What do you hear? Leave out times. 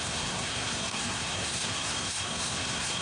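Small four-cylinder petrol engine idling steadily.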